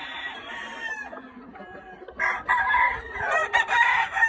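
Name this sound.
rooster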